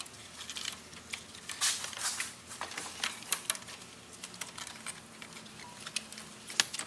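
Scattered light clicks, taps and short scrapes of gloved hands pressing down a serpentine belt tensioner and working the belt onto an idler pulley. A few sharper clicks come about one and a half, three and six and a half seconds in.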